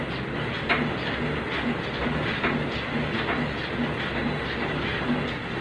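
Elliptical cross-trainer in use: its flywheel and linkage whir steadily, with a rhythmic click and knock at each stride.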